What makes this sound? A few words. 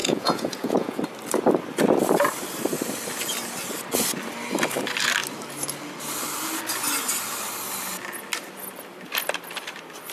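aerosol spray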